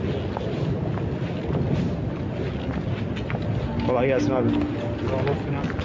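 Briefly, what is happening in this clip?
Outdoor walking ambience: a steady low rumble of wind and handling on the microphone.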